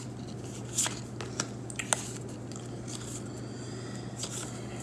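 A stack of Topps baseball cards being thumbed through in the hand, each card slid and flicked to the back of the stack: soft papery rustles and scattered light clicks, over a steady low hum.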